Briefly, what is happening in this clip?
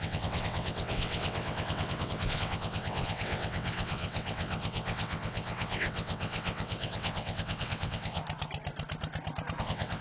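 Kubota ZT 180 single-cylinder diesel engine running steadily with a rapid, even putter.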